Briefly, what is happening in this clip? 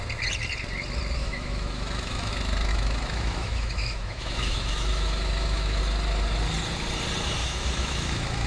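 Go-kart engine running hard, its pitch rising and falling over and over as the kart is driven around the track, with short high-pitched tyre squeals several times.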